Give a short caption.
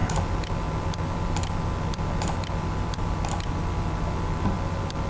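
Computer mouse clicks.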